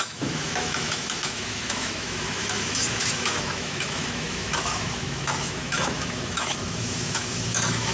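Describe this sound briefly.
Fried rice sizzling on a hibachi flat-top griddle.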